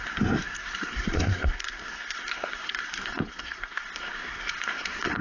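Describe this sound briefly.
Underwater sloshing and gurgling water heard through a GoPro's waterproof housing, with irregular sharp knocks and clicks.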